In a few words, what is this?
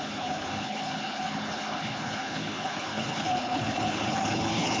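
truck engine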